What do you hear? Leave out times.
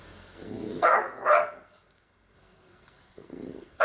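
Boxer puppy barking at a devil's coach-horse beetle.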